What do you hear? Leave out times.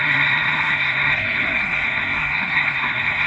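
Motorcycle engine running on the move, its pitch falling and rising again several times as it slows and revs back up, over a steady rush of wind and road noise.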